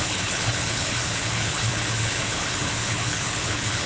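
Chicken and broccoli frying in a pan: a steady, quiet sizzle, with a faint low hum underneath.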